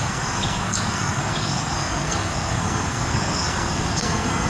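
Outdoor ambience: a steady low rumble under short, high chirps that repeat throughout, with one sharp click about four seconds in.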